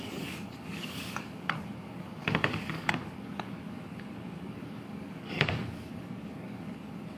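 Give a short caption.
Knocks and clatter of a metal starter motor being handled and set down on a wooden bench.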